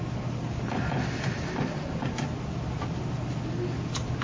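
A screwdriver backing out a small screw from a Sony Mavica camera's case: a few scattered small clicks and ticks of metal on metal, over a faint steady hum.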